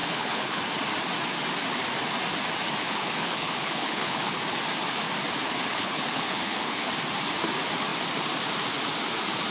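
Waterfall: water spilling over a stone dam spillway into the pool below, a loud, steady, even rush.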